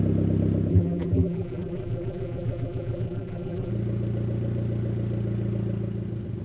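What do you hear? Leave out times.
Hyundai Genesis Coupe's tuned 2.0-litre turbocharged four-cylinder through a TurboXS RS single-exit turboback exhaust. It idles steadily.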